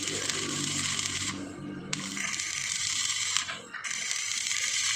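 Stick-welding arc crackling and sizzling as a rod electrode welds thin steel square tube. The arc stops and is restruck twice, so the weld goes down in three short stitches of crackle.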